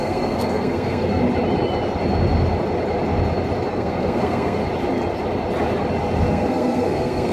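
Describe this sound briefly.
Diesel-hauled passenger coaches rolling past close by as the train pulls out, their wheels on the rails making a steady rumble.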